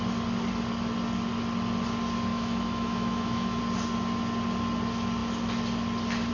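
Steady machine hum with a constant low tone, like an appliance or air conditioner running in the room. A short rustle near the end as the cardboard box flap is handled.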